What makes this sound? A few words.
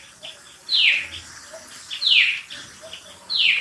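bird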